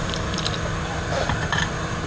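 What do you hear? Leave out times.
Steady electrical hum and hiss of bench equipment.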